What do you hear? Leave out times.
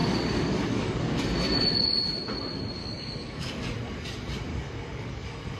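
Freight train passing, its wheels rumbling over the rails with a steady run of clicks.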